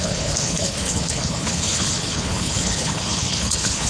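Wind rumbling on the microphone, with a few faint crinkles from a foil-and-plastic snack wrapper being chewed and handled by a young monkey.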